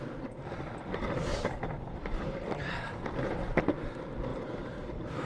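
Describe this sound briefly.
Longboard wheels rolling over pavement: a steady rumble, with sharp clicks now and then.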